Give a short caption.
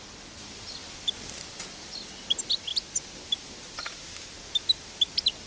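European goldfinch of the North African parva subspecies giving short, high chirps and twitters.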